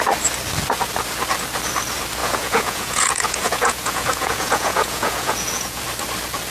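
Fila Brasileiro dog panting while being roused on a leash, with scattered short scuffs and clicks as she moves around, a louder cluster of them about three seconds in.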